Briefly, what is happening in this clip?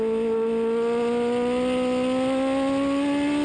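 Legends car's Yamaha four-cylinder motorcycle engine at racing speed, heard from inside the cockpit. Its pitch climbs under acceleration, jumps abruptly at several gear changes, and slides down slowly as the car slows for corners, over steady wind and road noise.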